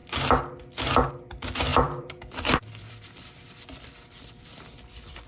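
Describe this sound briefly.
Chef's knife chopping garlic cloves on a bamboo cutting board: sharp knocks of the blade on the wood, in quick runs with short pauses.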